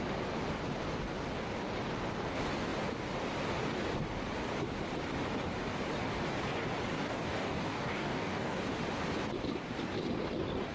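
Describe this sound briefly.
Tsunami floodwater rushing and churning, a steady rush of water noise.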